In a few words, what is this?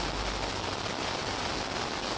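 rain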